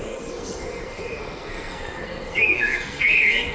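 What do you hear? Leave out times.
Small birds chirping and singing in short, scattered phrases.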